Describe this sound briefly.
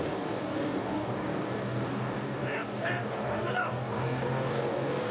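Several dirt-track race cars running laps together, their engines making a loud, steady drone.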